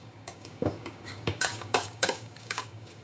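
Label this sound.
spoon and bowl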